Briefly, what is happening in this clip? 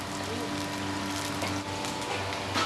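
Busy restaurant kitchen: a steady rushing hiss under a low steady hum.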